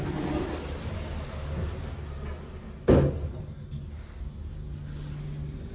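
Elevator doors sliding shut, closing with one sharp thud about three seconds in, over a steady low hum.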